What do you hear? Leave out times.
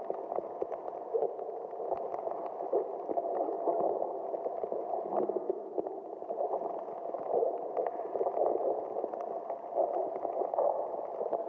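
Sound-design soundtrack of continuous muffled bubbling, like water gurgling, dense with small irregular pops.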